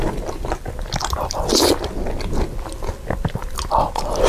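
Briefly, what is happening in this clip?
Close-miked eating of long green chilli peppers coated in chilli powder and sesame seeds.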